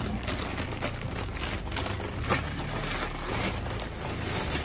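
Clear plastic bag full of Lego pieces crinkling and rustling as it is handled and opened, with many small clicks.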